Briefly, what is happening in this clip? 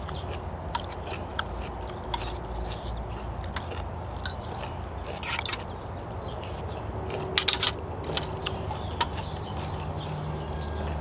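Close-up chewing and biting of grilled chicken and long-bean salad, with scattered clicks of a spoon and fork against a metal tray.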